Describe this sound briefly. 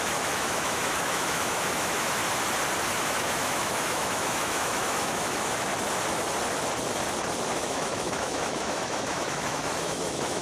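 Steady rush of wind noise on the microphone of a car at track speed, with the engine faintly heard underneath.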